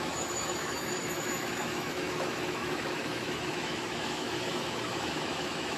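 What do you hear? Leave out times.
Metro-North M3 electric railcar standing at the platform, its onboard equipment running with a steady hum and hiss.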